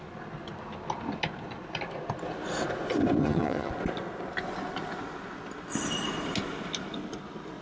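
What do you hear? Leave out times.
Model railway diesel locomotive running along the track: faint, irregular clicks and ticks of its wheels over rail joints and points.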